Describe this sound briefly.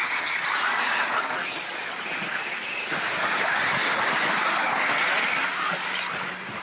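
Electric 1:10-scale 4WD off-road RC buggies racing on a dirt track.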